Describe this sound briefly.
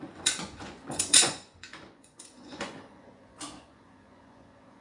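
Beko WTK104121W washing machine drum turning through a wash tumble, with irregular clacks and knocks as the laundry drops and strikes the drum.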